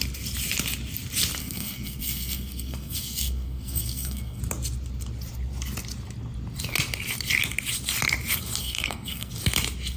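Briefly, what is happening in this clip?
Brittle broken slate pieces crunching and crackling as fingers crush them into a mush.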